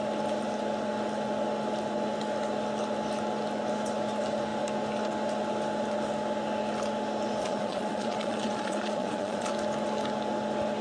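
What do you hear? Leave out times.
A dog eating from a stainless steel bowl: wet licking and chewing with small scattered clicks, over a steady electrical-sounding hum.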